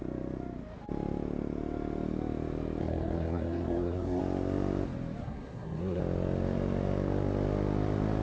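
Single-cylinder KTM Duke motorcycle engine running under way. The engine note drops off briefly twice, about one and five seconds in, then comes back and climbs in pitch.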